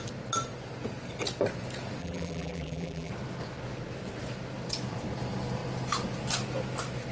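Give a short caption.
A metal fork clinking and scraping against a plate while picking up salad.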